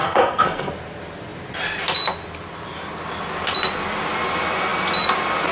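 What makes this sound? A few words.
induction cooktop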